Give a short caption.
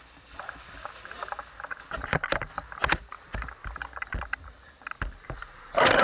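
Scattered knocks and steps of a player moving with gear.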